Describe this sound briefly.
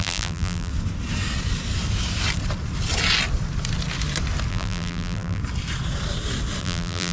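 Blue painter's tape being peeled slowly off a fibreglass boat hull along the edge of a freshly sealed PVC splash rail. It crackles and tears in short spells as it cuts through the sealant bead, over a steady low rumble.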